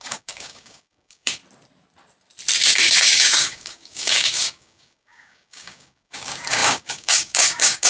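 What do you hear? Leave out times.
Dry, crisp baked rusks crackling and crunching as they are handled and broken apart by hand. The sound comes in bursts of rapid sharp cracks with short pauses between.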